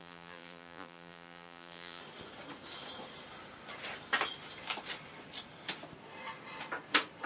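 Scattered knocks, clicks and scrapes of a large bonsai pot being handled and shifted on a workbench, the loudest knocks about four and a half and seven seconds in.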